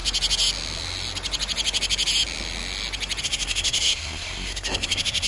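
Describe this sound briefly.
Cicadas singing.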